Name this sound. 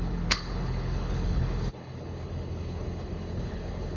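machinery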